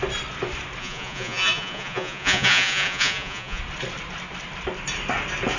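Large fish-cutting knife knocking and chopping on a wooden chopping block while a Chinese pomfret is cut into pieces: a string of scattered short knocks, with a longer rustling scrape about two seconds in.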